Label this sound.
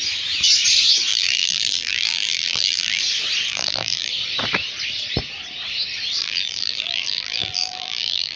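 birds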